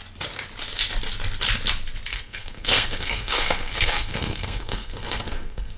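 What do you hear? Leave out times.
A trading-card pack's wrapper being torn open and crinkled. A few light clicks come first.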